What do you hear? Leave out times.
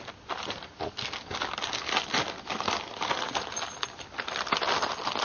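Vacuum-sealed plastic packaging crinkling and crackling in irregular bursts as hands press and shift it.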